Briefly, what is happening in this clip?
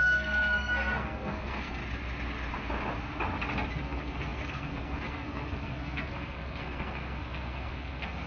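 Excavator's diesel engine running steadily while the bucket tidies and spreads soil.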